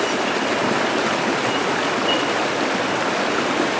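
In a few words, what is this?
creek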